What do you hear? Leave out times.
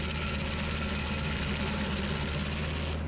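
Kioti DK40se tractor's diesel engine running steadily, driving a Woodland Mills WG24 PTO stump grinder as its cutter wheel grinds a red pine stump and throws chips.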